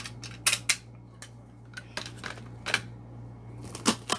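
Hands handling a taped cardboard shipping box: a few sharp taps and knocks on the cardboard with light rustling of tape and plastic wrap, over a low steady hum.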